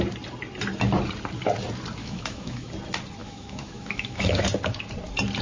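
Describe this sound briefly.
A metal slotted skimmer scraping and knocking against a frying pan and a plastic colander as fried puff puff (dough balls) are scooped out of hot oil and dropped in, in many irregular clicks and clunks. Oil sizzles faintly underneath.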